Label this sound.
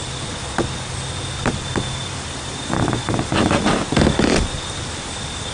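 rustling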